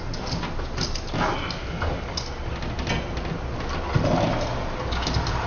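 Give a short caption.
Scattered small clicks and plastic rattles from hands fitting a cable connector into a recessed plastic in-wall media box.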